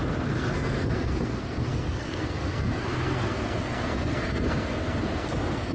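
A motorcycle engine running steadily at low speed, heard from on the bike itself, with wind rumbling on the microphone.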